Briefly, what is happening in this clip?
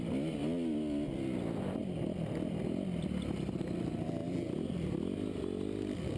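2008 Honda CRF250R single-cylinder four-stroke engine revving up and down again and again while the dirt bike is ridden hard around a motocross track.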